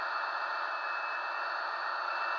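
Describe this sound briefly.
Trix V160 model diesel locomotive's DCC sound decoder playing through its small onboard speaker, thin with no bass.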